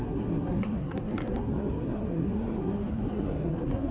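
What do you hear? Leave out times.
Steady cabin noise of a cargo van cruising on a motorway: a constant engine drone and road and tyre rumble.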